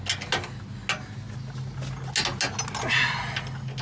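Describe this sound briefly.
Irregular metallic clicks and clinks of a wrench and socket on the Jeep's steering box mounting bolts as they are brought to torque, over a low steady hum.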